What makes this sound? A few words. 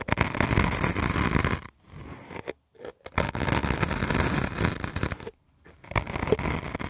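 ear pick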